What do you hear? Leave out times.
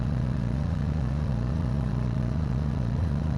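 Craftsman lawn tractor's engine running steadily.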